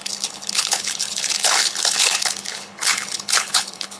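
Trading-card pack wrappers being ripped open and crinkled by hand: a run of crackling rustles, loudest in the middle, with shorter bursts near the end.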